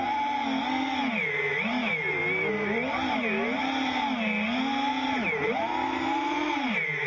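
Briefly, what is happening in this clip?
Brushless motors and propellers of an FPV freestyle quadcopter, heard from its onboard GoPro, whining loudly.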